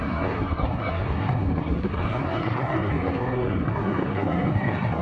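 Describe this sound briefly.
Jet engines of a J-AIR Embraer regional jet running at takeoff power as it rolls down the runway and lifts off. A loud, steady jet noise with a thin steady whine above it.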